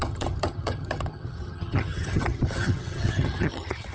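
A small plastic toy dog figurine tapped rapidly along a wood-grain floor to make it run, about eight quick clicks in the first second, followed by a few duller thumps of handling.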